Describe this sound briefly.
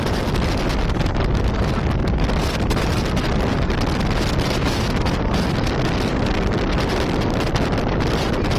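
Very strong wind blowing straight across a phone microphone: a loud, unbroken rush of wind noise.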